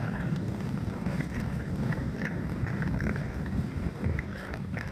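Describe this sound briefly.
Small wheels of rolling suitcases rumbling steadily over rough, cracked asphalt, with a scatter of small clicks and rattles.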